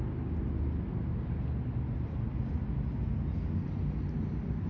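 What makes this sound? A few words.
traffic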